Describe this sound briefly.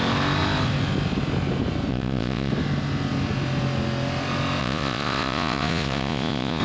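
2021 KTM 890 Adventure's parallel-twin engine under way.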